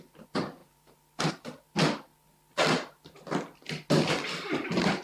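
Footsteps and shoe scuffs of people jogging on a wooden sports-hall floor. They come as a run of short, irregular thuds and scuffs, a few a second, bunching closer together about four seconds in.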